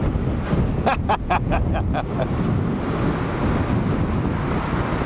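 Wind buffeting the camera microphone with road and tyre rumble from a moving electric bike. About a second in comes a quick run of about six short pulses, fading away.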